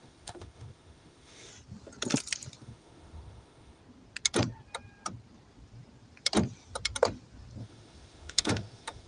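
Aftermarket remote central locking on a Fiat Albea being tested with its key fob: four short clusters of clicks and clunks as the door locks are worked, with the car key on the fob jangling.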